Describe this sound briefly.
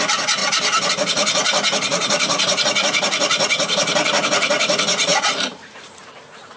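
Hand-sanding a steel karambit blade clamped in a vise, with abrasive paper wrapped around a stick, in rapid back-and-forth scraping strokes.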